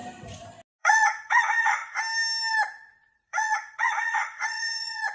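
Rooster crowing twice, the same long cock-a-doodle-doo heard two times in a row, each about two seconds long.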